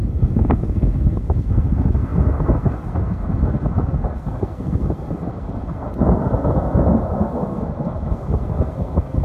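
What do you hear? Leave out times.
Gusty wind buffeting a cell phone's microphone.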